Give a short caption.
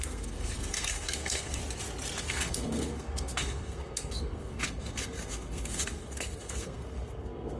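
Onions being prepared by hand: crisp, irregular crunching and crackling strokes, bunched together at times, of onion being cut and handled.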